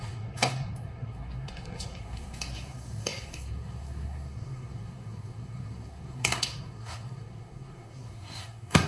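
A spoon clinking a few times against a steel bowl and a nonstick frying pan while ghee is spooned onto a paratha. The loudest clink comes near the end, over a steady low hum.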